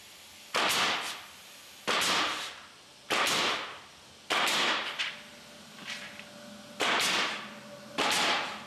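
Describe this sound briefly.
Bostitch pneumatic coil nailer firing galvanized nails through the foam buck into the wood framing.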